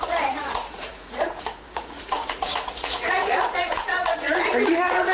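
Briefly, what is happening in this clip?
Overlapping chatter of children's and adults' voices, too jumbled for words to be made out.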